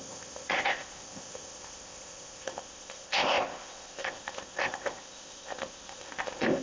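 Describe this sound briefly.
Cordless nail gun driving nails into a wooden trim board.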